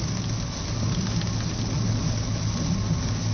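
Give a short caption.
Road and engine noise inside a car's cabin on a highway in heavy rain: a steady low rumble under a hiss of rain and tyre spray on the car.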